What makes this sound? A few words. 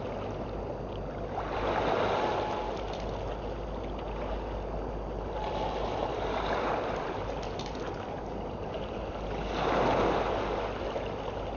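ambient noise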